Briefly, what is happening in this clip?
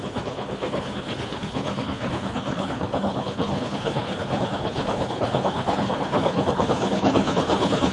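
Small steam tank locomotive hauling coaches, its running sound and wheel noise on the track growing steadily louder as it draws closer.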